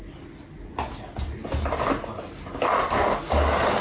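Soft knocks and rustles from dried sunflower heads being handled in a plastic toy wagon, with a sharper knock near three seconds, then a short low rumble as the wagon's plastic wheels start rolling on a wooden floor.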